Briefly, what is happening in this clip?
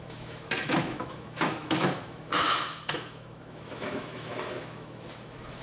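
Plastic front grille of a Bionaire tower air purifier being fitted back over its HEPA filter: a run of sharp plastic knocks and clatters.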